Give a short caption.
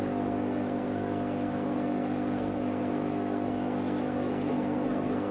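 Aquarium aeration running steadily: air bubbling up from an airstone in the water over the constant hum of the air pump.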